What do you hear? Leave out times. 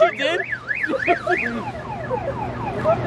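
Car alarm going off and cycling through its tones.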